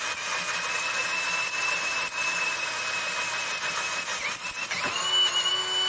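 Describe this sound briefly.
Power drill boring into the cast water pump housing of a Mazda rotary engine, drilling the hole for a coolant temperature sensor.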